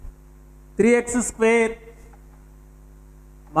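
Steady electrical mains hum with a stack of low, even tones running under the recording. A man's voice speaks briefly about a second in and starts again near the end.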